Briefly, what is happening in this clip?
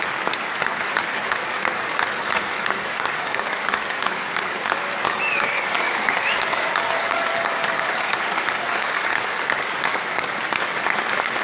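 Theatre audience applauding steadily at a ballet curtain call, a dense sustained wash of clapping.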